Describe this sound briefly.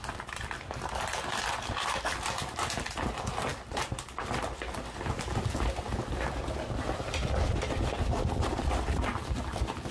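A rolled diamond painting canvas under its plastic cover film being handled and rolled backwards to make it lie flat: dense rustling and crinkling with irregular light knocks.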